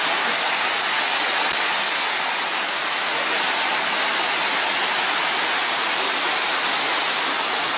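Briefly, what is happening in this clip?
Water cascading down a rocky waterfall into a pool, a steady rush with no change in level.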